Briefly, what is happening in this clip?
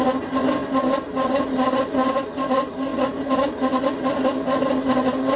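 Homemade CNC lathe's 2 mm grooving tool cutting into a 48 mm S45C steel bar turning at 100 rpm.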